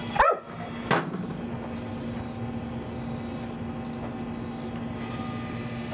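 Automatic ball-launcher fetch machine: two sharp cracks a little under a second apart near the start, then a steady low hum.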